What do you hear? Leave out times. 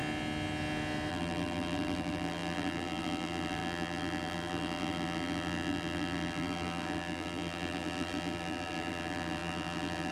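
Jet airliner engines at climb power, heard from inside the passenger cabin just after takeoff: a steady, loud drone with several constant whining tones over it.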